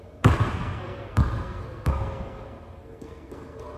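A basketball bouncing on a gym floor three times, each bounce softer and sooner than the last, with echo from the hall: the ball dropping to the floor after a free throw.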